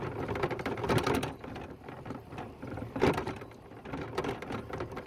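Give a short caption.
A bicycle in motion, with steady mechanical rattling and fast irregular clicking.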